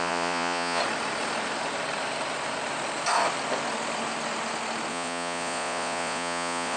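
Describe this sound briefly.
An engine running steadily.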